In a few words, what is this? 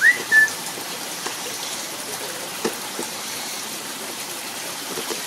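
whistle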